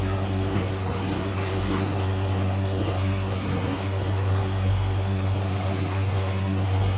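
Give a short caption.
Sugar factory cane-unloading machinery running steadily with a deep hum.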